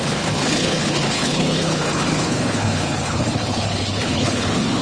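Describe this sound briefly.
Polaris Sportsman XP 1000 ATV's 952 cc twin-cylinder engine being started just after its cracked exhaust was welded. A few clicks and a short whine come first.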